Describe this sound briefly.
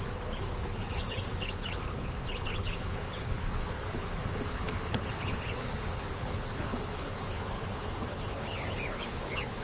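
Honeybees buzzing around an opened nuc hive: a steady hum of the colony and flying bees.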